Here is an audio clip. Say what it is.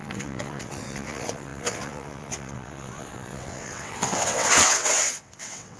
A fs powerslide done with a skateboard on polished concrete, emiting that classic scratchy delicious sound
field, Powerslide, skate, recording, skateboard, skateboarding